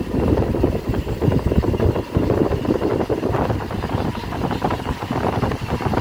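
Vehicle driving along a road: engine and road noise, with wind rushing past an open window and buffeting the microphone.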